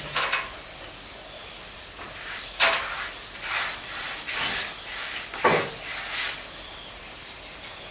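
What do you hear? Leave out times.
A paintbrush scrubbing anti-mould paint onto wooden wall boards: short, irregular swishes, with a few sharper knocks.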